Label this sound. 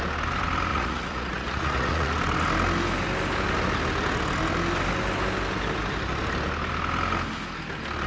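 tractor engine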